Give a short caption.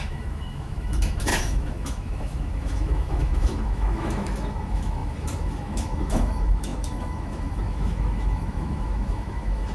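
Interior of a GWR Class 800 Intercity Express Train running at speed: a steady low rumble with frequent clicks, knocks and rattles.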